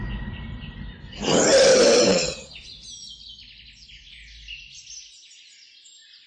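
A tiger's growling roar about one and a half seconds in, lasting about a second, followed by quiet birdsong chirping.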